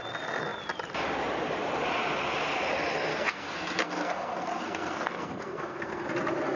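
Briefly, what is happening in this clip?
Skateboarding: wheels rolling on concrete with sharp pops, grinds and board landings around stairs and steel handrails. The sound comes in short clips that cut abruptly from one to the next.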